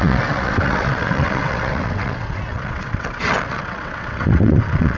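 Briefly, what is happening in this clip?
Kubota M6040SU tractor's diesel engine running steadily while pulling a disc plough through dry soil, with scattered knocks.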